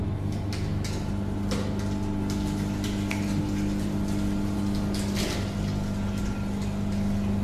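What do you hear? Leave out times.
Radix electric sugarcane juice machine switched on.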